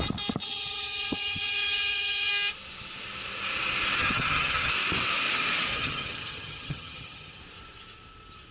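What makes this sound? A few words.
truck horn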